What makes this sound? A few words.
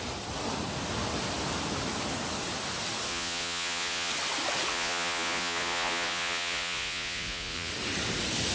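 waves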